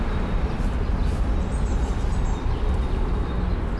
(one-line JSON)
{"title": "Nordufer, Berlin - dead end street, train passing-by", "date": "2017-03-11 14:45:00", "description": "on a bench at nordufer, listening to city hum, distant sounds and a train passing-by on the bridge above\n(SD702, DPA4060)", "latitude": "52.54", "longitude": "13.36", "altitude": "38", "timezone": "Europe/Berlin"}